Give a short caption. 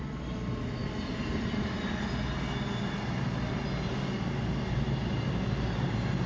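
Diesel trains running through a station.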